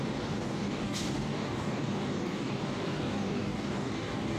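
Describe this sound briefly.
Automatic bag opening and emptying machine running: a steady mechanical hum.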